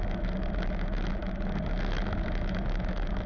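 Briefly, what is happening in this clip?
Wind rushing over the microphone of a bicycle-mounted camera on a fast downhill ride, mixed with tyre and road noise and a steady low hum.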